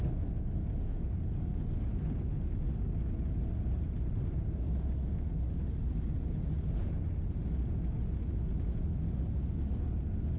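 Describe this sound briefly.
Boeing 777-300 airliner taxiing, heard inside the cabin: a steady low rumble from the engines and the wheels rolling on the taxiway.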